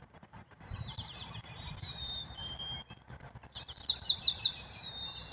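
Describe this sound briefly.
Songbirds chirping and calling in quick, overlapping runs of high notes and short trills, with a few soft low thumps.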